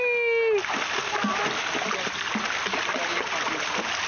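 Swimming-pool water splashing as a man and a toddler move in it, a steady wash of splashes that takes over about a second in.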